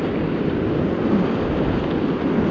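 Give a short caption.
Whitewater rapids rushing and churning around an inflatable raft, a steady loud wash of water noise.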